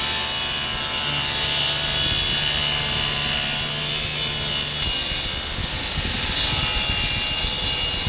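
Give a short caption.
Table saw with its blade tilted, cutting a bevel through a waste board carrying rows of hot-glued wood segment pieces: the blade runs through the wood with a steady high whine. This is the cut that gives each segment the angle for the rings.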